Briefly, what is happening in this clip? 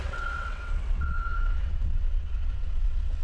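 John Deere wheel loader's diesel engine working in deep snow, revving up and down as it pushes and shifts direction.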